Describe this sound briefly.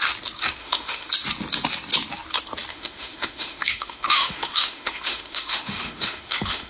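Close-up eating sounds: small whole crabs bitten and chewed shell and all, with a run of sharp, irregular crunches.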